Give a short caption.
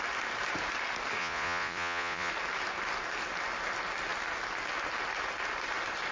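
A large seated audience applauding, a steady wash of many hands clapping.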